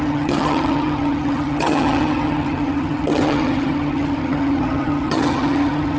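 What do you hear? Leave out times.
Tennis balls struck back and forth with racquets in a rally on an indoor clay court.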